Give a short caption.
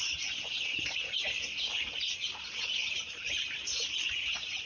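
A flock of week-old chicks peeping all the time, a faint dense chorus of many short high chirps.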